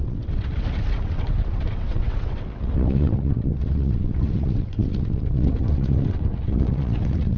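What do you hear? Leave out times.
Steady wind rushing and buffeting over the microphone on a sailing yacht's deck, with a few scattered knocks.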